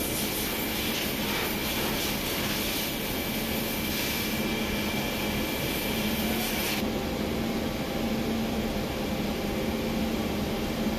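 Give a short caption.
Circular knitting machines running: a steady, loud mechanical drone with a low hum and a thin high whine over it.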